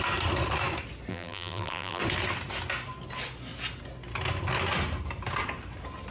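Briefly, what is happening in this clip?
Metal floor jack being rolled across a concrete floor and set under a lower ball joint: its wheels and frame rattle and clatter, with many sharp clicks and knocks.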